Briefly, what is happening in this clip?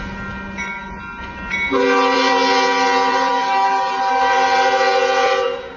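Train horn sounding a chord of several tones: a short blast.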